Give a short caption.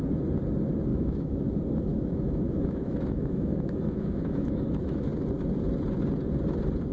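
Steady low rumble inside a jet airliner's cabin as the plane rolls along the runway, engine and wheel noise together.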